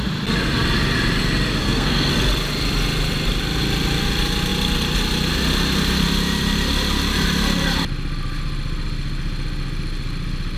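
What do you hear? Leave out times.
Go-kart engine running continuously at racing speed, heard from a camera mounted on the kart, with a few brief knocks.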